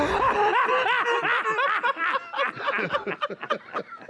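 A man laughing hard, a quick run of repeated 'ha' bursts that starts loud and trails off toward the end.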